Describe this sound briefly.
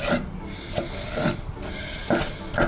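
Chef's knife cutting a red bell pepper on a bamboo cutting board: a few soft handling taps and a short rasp of the blade through the pepper.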